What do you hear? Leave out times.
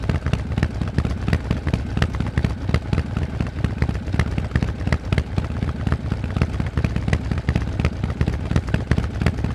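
Harley-Davidson Forty-Eight's air-cooled 1200 cc V-twin running steadily through Vance & Hines aftermarket exhausts: a deep, even stream of exhaust pulses with no revving.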